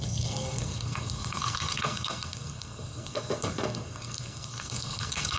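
Hot oil crackling in a pan, then mustard seeds popping in it. The sharp crackles come sparse at first and grow thicker near the end, the sign the oil is hot enough for tempering.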